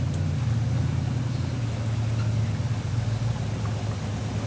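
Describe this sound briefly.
Rock-crawling buggy's engine running at low revs, its pitch and level rising and falling as the buggy works slowly up a rock ledge.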